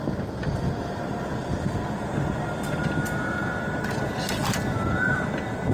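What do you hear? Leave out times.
Steady rumble and road noise of a small open vehicle rolling over interlocking brick paving.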